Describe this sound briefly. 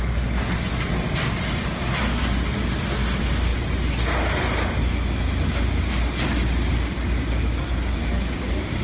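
Steady low rumble and hum of industrial laundry machinery in a ship's laundry, with a few sharp clacks scattered through.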